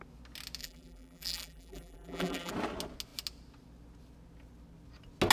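Socket ratchet clicking in short runs as it backs out the engine's oil drain plug after it has been broken loose, with one sharp metallic knock near the end.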